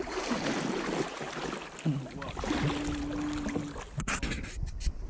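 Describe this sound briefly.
Water splashing and rushing against a canoe hull in river current.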